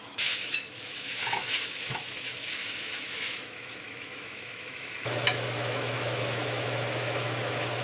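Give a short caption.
Kitchen cooking sounds.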